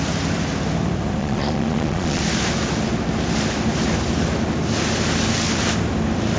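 Motorboat under way: its engine runs steadily beneath the rush of water from the wake and wind buffeting the microphone. The wind and water noise grows stronger about two seconds in and eases shortly before the end.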